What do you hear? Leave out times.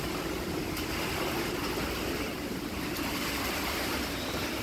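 Hurricane wind, a continuous rushing noise that swells and eases in gusts and buffets the microphone.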